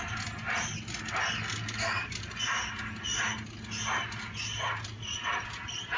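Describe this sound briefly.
Large-scale model train running on its track.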